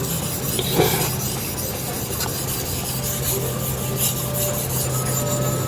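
D2 steel knife blade stroked back and forth on a Suehiro 3000-grit Japanese whetstone: a faint, repeated scraping as the edge is polished at the fine-grit stage. A steady low hum sits underneath.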